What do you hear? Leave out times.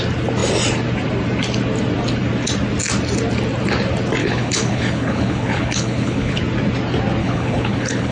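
A person eating rice by hand, heard close up: chewing and lip smacks, with fingers mixing rice on a steel plate.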